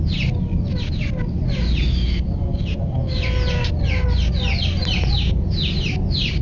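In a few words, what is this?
bird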